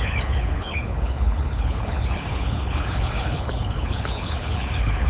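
Steady outdoor background noise with faint bird chirps now and then.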